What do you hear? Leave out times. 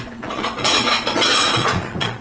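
Kitchen utensil clinking and scraping against a plate in a quick series of clatters.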